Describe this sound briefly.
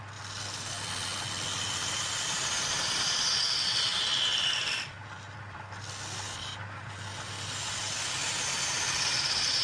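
Flat chisel scraping a spinning wooden cylinder on a wood lathe: a steady, loud scraping hiss of the cut over a low motor hum.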